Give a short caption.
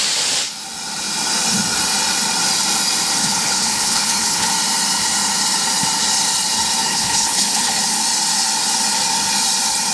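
Steam locomotive, GWR small prairie tank engine No. 5526, standing and letting off steam.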